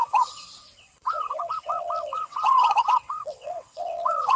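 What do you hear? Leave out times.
Local zebra doves (perkutut) cooing.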